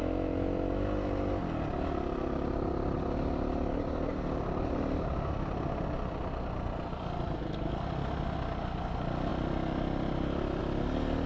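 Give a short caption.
Dual-sport motorcycle engine running under way, its revs climbing and dropping several times, with a constant rush of riding noise underneath.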